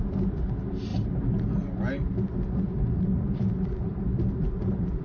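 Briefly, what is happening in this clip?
Road noise inside a moving car's cabin: a steady low rumble of tyres and engine.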